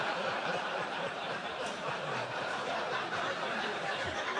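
Large theatre audience laughing together: a steady wash of crowd laughter with individual laughs breaking through.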